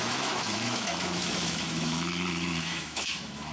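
A Toyota 4x4 rally car's engine running hard as it passes close by on a dirt track, with loose dirt and gravel rattling under the tyres. The engine note dips briefly about half a second in and picks up again, then falls away near the end, with one sharp click.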